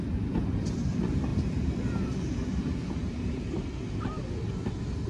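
Railway passenger coaches rolling past at close range: a steady low rumble of steel wheels on the rails, with a few faint clicks.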